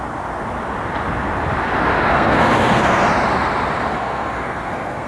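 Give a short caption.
Single-engine propeller airplane passing overhead.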